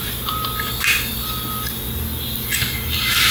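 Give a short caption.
Soldering on an old transistor radio's circuit board.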